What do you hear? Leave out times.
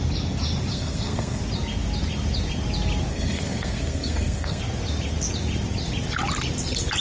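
Small scattered splashes and sloshing at the surface of a pond crowded with koi.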